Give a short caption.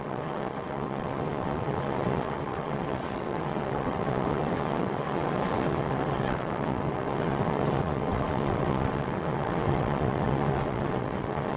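Steady rush of wind on the microphone and sea water at open sea, with a low drone underneath and small dips in level a few times.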